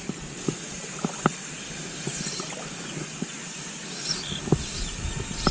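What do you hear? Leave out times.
Low rumbling outdoor noise with scattered faint clicks and ticks.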